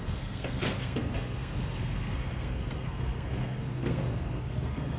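City traffic noise: a steady low engine hum under a constant haze of street noise, with a few faint knocks about a second in.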